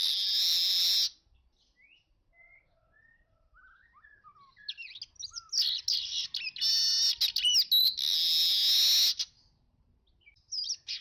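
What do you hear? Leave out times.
Asian golden weaver singing close up: five bouts of fast, scratchy chattering, each building into a loud, dense buzzy trill, with short pauses between bouts.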